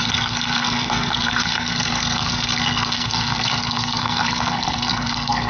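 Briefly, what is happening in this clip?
Water-contaminated engine oil, almost clear water, pouring in a steady trickle from the oil drain of a seized Honda CB550 engine.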